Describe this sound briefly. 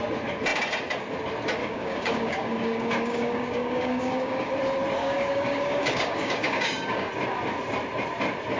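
Munich M-type tram running on street track, heard from inside the car.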